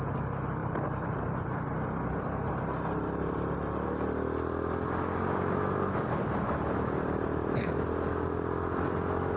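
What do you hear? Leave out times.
Motorcycle engine running under way with heavy wind noise on the microphone, heard from the rider's seat.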